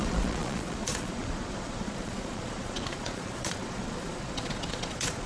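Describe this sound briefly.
Computer keyboard being typed on slowly.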